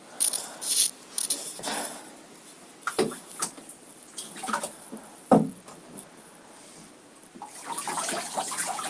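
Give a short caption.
Bathwater splashing and dripping as two ferrets are washed and rinsed in a bathtub: scattered sharp splashes and drips.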